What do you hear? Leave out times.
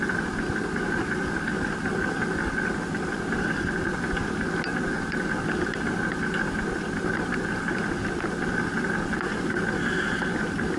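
Chain drive of a human-powered pedal boat running steadily as it is pedalled, a continuous mechanical whir, with scattered sharp clicks and knocks.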